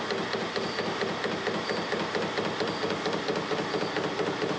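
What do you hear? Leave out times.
Metal lathe spinning a BMW motorcycle connecting rod in its chuck while the cutting tool takes material off it: a steady machine hum with a rapid, even tapping.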